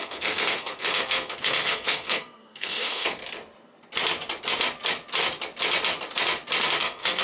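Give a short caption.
A 1972 Royal Silver Award typewriter, built by Silver-Seiko, being typed on at speed: a fast, continuous clatter of keystrokes and typebars striking the platen, broken by a few brief pauses.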